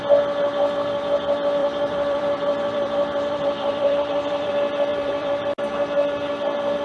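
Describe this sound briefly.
Metal lathe running steadily with a constant whine, while a homemade threading die cuts a thread on the turning workpiece.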